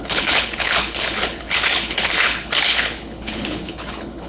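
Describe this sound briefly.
Metal fork scraping and pressing a raw ground-chicken crust mixture thin over parchment paper on a baking tray.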